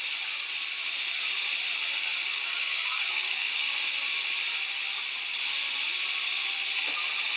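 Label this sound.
lathe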